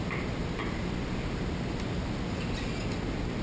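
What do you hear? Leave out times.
A few light metallic clicks and taps of Armsan A612 semi-automatic shotgun parts being handled.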